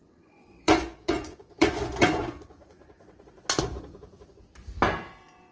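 Metal vessel of ground spice powder knocked against a steel sieve and plate to empty it: about six sharp metallic knocks, each ringing briefly, the last ringing longest.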